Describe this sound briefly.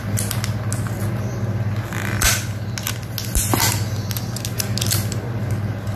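Fingernail picking at the tape seal of a cardboard trading-card box, with a few sharp clicks and snaps of cardboard and tape.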